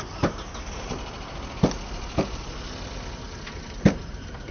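A few sharp clicks and knocks from a hand working the motorcycle's gear shift lever and footpeg, the loudest about four seconds in, over a low steady background rumble.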